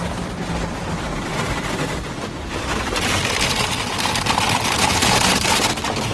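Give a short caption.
Cloth wash brushes of a Ryko Softgloss XS2 automatic car wash slapping and scrubbing over a car, with water and soap spraying on the glass, heard from inside the car.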